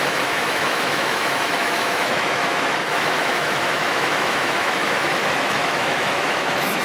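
Colchester Master 2500 lathe running under power, its carriage auto-feeding a facing cut across a spinning round workpiece: a steady, even mechanical noise, with a few faint high clicks near the end.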